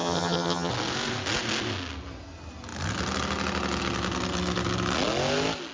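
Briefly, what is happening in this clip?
Monster truck engine running loud and revving.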